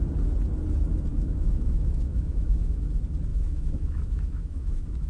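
Steady low rumble of a car's engine and tyres on the road, heard from inside the cabin through a dashcam microphone.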